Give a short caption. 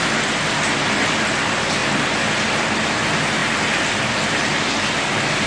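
Steady splashing rush of water churning at the surface of a marine fish holding tank, with a faint low hum underneath.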